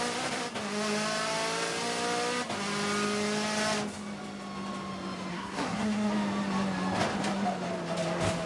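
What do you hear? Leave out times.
Mitsubishi Lancer Evolution time-attack car's turbocharged four-cylinder engine heard from inside the cabin at full race pace, its pitch climbing and dropping back sharply at each upshift, with stretches of lower, steadier revs through the corners.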